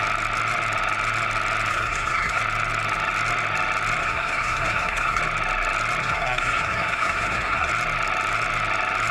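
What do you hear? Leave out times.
Junior dragster's engine running at a steady idle close to the camera, without revving, as the car rolls slowly toward the starting line.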